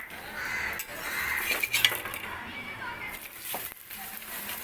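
Metal spatula clinking and scraping on an iron tawa as a paratha is buttered and worked on the pan, with a sharp clink about two seconds in. A crow caws several times in the first two seconds.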